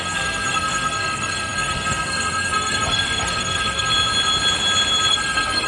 Королёв, Московская обл., Россия - Passing of suburban electric train
Steanding near the railway pedestrian crossing. Suburban electric train is passing from left to right. Warning bell is ringging all recording time. Be careful! The train can sounds very loud!
Recorded with Zoom H2n.
Московская область, Центральный федеральный округ, Россия, 2 June 2021, 14:22